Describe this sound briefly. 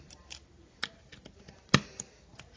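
Plastic LEGO bricks clicking as they are pressed together and handled: a series of sharp, irregular clicks.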